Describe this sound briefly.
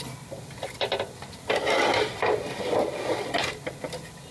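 Plastic clicks, knocks and rattling from the casing and parts of an HP LaserJet Pro M225dw printer being handled during disassembly.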